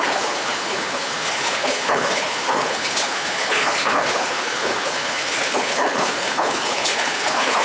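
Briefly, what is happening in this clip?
Kempton's giant triple-expansion steam pumping engine running, its connecting rods and crank turning with a steady mechanical clatter. The noise swells in a slow regular beat with each turn, and sharp clicks come through now and then.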